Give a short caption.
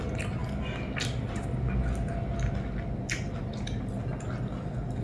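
A person chewing and eating, with many irregular small clicks and smacks, over a steady low hum.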